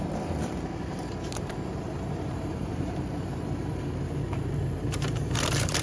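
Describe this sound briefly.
Steady low machine hum.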